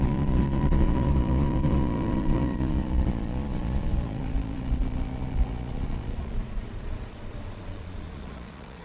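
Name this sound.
outboard motor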